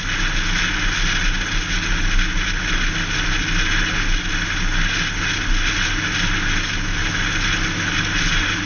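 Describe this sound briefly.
A car driving at highway speed, heard from a camera mounted outside the car.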